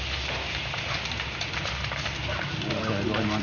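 A burning house roof crackling, with irregular sharp pops and cracks from the fire.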